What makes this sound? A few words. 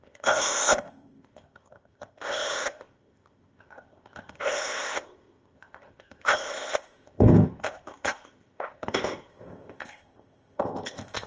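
cordless drill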